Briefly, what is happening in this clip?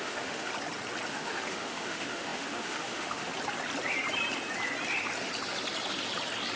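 Flowing stream.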